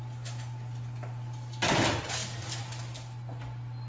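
A foil-covered roasting pan slid onto a wall-oven rack: one short metal scrape and clatter about two seconds in, over a steady low hum.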